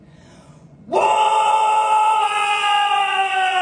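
A performer's voice holding one long, loud cry into a microphone, starting about a second in and kept steady in pitch for about three seconds before it drops away at the end.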